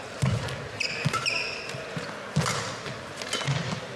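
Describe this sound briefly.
Badminton rally.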